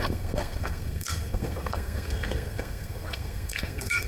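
Close-miked chewing of a mouthful of spicy chow mein noodles: soft, wet mouth clicks and smacks, with a sharper click about a second in and a few more near the end.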